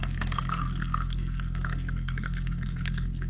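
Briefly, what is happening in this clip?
Tea poured from a china teapot into a mug.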